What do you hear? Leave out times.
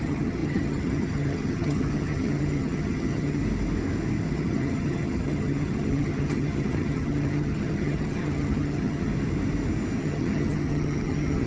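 Steady roar of a Boeing 737-800's CFM56-7B turbofans and rushing airflow, heard inside the cabin on final approach, with a faint steady high whine over the low rumble.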